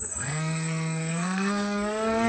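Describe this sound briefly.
Hawking 2826 2200 Kv brushless outrunner motor spinning a 6x4 APC pusher propeller, heard from the plane's onboard camera.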